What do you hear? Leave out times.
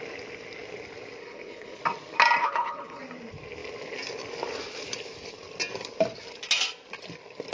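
Beef qeema simmering and sizzling in an aluminium pot, with sharp ringing metal knocks as an aluminium plate is handled against the pot.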